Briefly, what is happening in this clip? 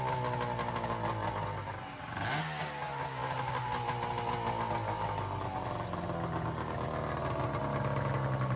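A freshly repaired snowmobile engine running loud with the hood open, its throttle blipped by hand at the carburettors several times, giving quick rising revs over a steady idle.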